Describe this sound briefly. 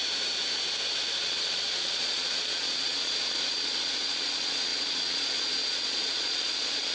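Countertop blender puréeing hot cooked beans.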